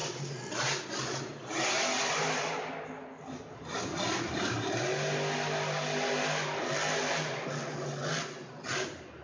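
Monster truck's supercharged V8 engine, loud and echoing in the arena, revving hard and easing off several times during a freestyle run, with dips in power around three and a half seconds in and again near the end.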